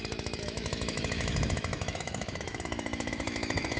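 Two-stroke petrol engine of a Messer JH-70 post driver running as it warms up after a choked cold start, with a fast, even rattle of firing pulses; its pitch sags and recovers once in the middle.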